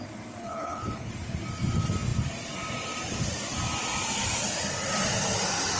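Reversing alarm on a road-works vehicle beeping about once a second, stopping about four and a half seconds in, over the low rumble of diesel engines running.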